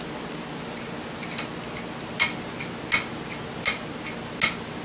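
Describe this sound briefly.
Sharp metal clicks from the steel action parts of a Marlin 336SS lever-action rifle being fitted and worked by hand in its receiver. A few faint ticks lead into two sharp clicks.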